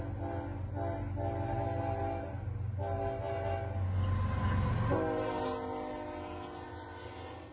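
A CSX diesel locomotive passes close by, sounding its multi-note horn in several blasts over a heavy engine rumble. About five seconds in, the horn's pitch drops as the locomotive goes past, and the sound then fades away.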